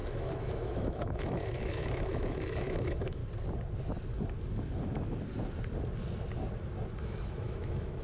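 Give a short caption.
Wind buffeting a GoPro's microphone as it moves: a steady, low rumbling noise.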